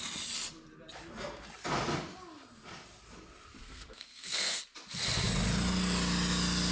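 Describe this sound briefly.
Aerosol brake cleaner sprayed in short hisses.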